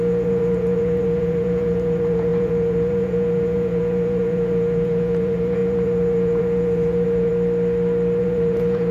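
Steady, unchanging pitched hum: one clear pure tone with a lower hum beneath it.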